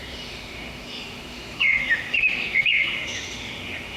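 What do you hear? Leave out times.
Small birds chirping: many quick, overlapping chirps.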